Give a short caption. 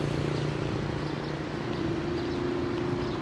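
Street traffic ambience.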